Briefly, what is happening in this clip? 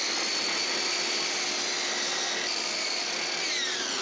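Chicago Electric compound miter saw running loudly and cutting through a 1x8 pine board.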